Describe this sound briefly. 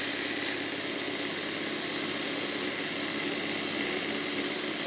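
Mondial Prática Duo Black stand mixer running steadily, its twin beaters whipping cold egg whites into foam in the bowl.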